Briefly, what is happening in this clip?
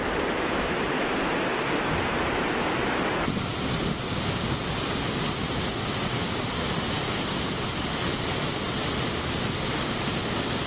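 Whitewater rushing over rocks in a mountain river and waterfall: a steady, even rush of water.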